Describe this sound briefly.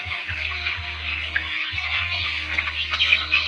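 A large flock of 20-day-old broiler chickens peeping and cheeping continuously in a dense chorus. A low rumble comes and goes underneath.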